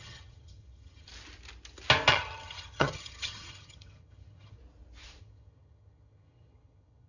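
Kitchenware knocking and clinking: four sharp knocks with a brief ring, the loudest two close together a little over one and a half seconds in, amid softer handling sounds.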